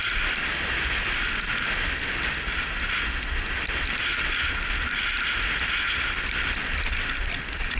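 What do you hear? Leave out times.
Wind buffeting the microphone of a camera moving fast down a ski slope, a steady low rumble with gusty peaks.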